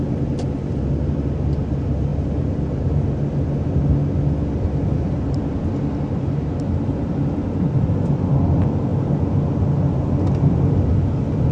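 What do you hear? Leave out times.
Steady road and engine noise heard from inside a moving taxi's cabin: a low hum of engine and tyres at cruising speed.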